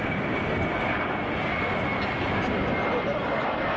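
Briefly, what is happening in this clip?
Airbus A321 jet airliners climbing out after takeoff: a loud, steady engine roar with a whine that slides down in pitch as the jet passes.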